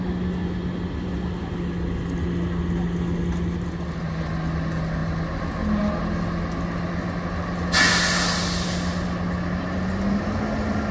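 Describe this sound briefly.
Garbage truck engine running steadily.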